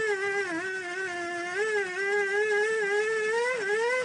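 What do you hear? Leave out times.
Two-stroke Husqvarna chainsaw cutting into a tree-stump root at full throttle, its pitch dipping and wavering as the chain bites the wood.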